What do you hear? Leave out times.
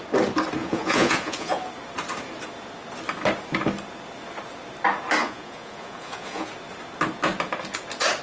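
Cordless electric screwdriver backing out laptop motherboard screws.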